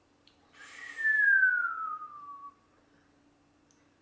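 A person whistling one long note that slides down in pitch, lasting about two seconds.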